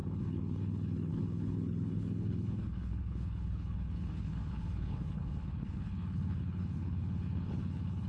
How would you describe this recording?
a lap of olivers mount ... on a yamaha xvs 950 evening star ... go pro mounted on helmet ... re-recorded from mp4 track ...